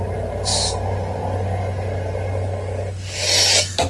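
A lit neopixel lightsaber's sound-board hum, a steady low drone, with a short hiss about a second in. Near the end a louder hiss comes as the hum cuts out, the saber being switched off.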